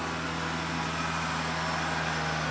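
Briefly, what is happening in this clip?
Kubota L-series compact tractor's diesel engine running steadily as the tractor drives a tight turn on grass in four-wheel drive, getting a little louder as it comes closer.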